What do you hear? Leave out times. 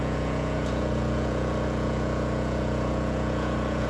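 Hydraulic log splitter's small gasoline engine running steadily.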